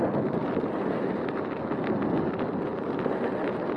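Wind rushing over the microphone and tyre noise from a bicycle rolling along a paving-stone trail: a steady noise with a few faint light ticks midway.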